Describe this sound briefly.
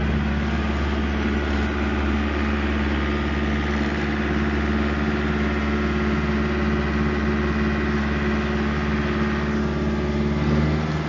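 Compact tractor engine running at a steady speed while the tractor drives along, heard from the driver's seat.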